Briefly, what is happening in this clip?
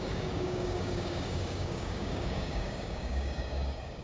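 485-series 'Resort Yamadori' electric multiple unit passing through a station without stopping.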